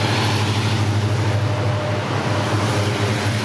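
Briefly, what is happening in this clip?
A pair of EMD diesel freight locomotives (WDG4D and WDG4) running with a steady low engine hum.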